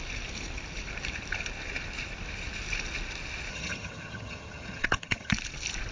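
Small waves lapping and sloshing at a GoPro held at the water's surface, heard through its waterproof housing. About five seconds in, a quick run of four sharp clicks.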